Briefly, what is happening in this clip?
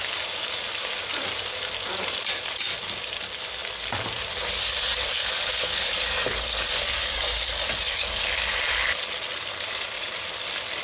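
Sliced tomatoes, onion and green chillies sizzling in hot oil in a non-stick pot, with a wooden spatula scraping and stirring them.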